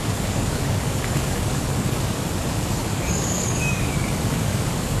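Steady rush of river water pouring over a low concrete weir, with a short high chirp about three seconds in.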